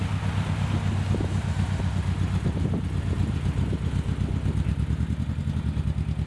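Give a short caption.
Classic rally car engine revving hard, its pitch climbing and falling as it goes through the gears.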